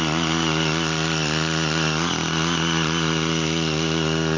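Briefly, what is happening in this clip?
CY80 mini power tiller's small engine running steadily under load while its rotary tilling blades work dry paddy-field soil, its pitch wavering slightly.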